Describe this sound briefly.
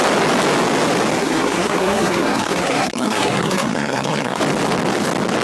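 Wind buffeting the microphone: a loud, steady rushing with a few stronger gusts.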